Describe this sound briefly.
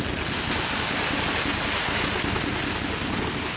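Festival fireworks.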